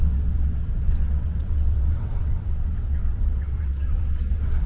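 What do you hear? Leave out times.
A steady low drone made of a few constant deep tones, starting abruptly and holding with little change: one of the scary sounds heard in the ruin.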